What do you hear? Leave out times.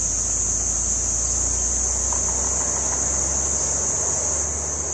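Forest insects shrilling in a high-pitched chorus.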